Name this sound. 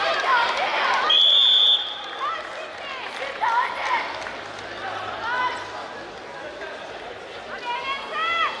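referee whistle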